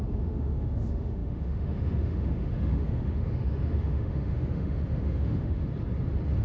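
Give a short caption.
Steady low rumble of a moving vehicle, with no clear break or change.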